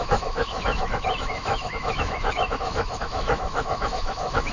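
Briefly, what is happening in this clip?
A dog panting steadily and continuously.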